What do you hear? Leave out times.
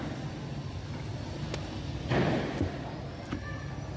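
A large knife slicing and chopping through a tuna on a thick wooden chopping block.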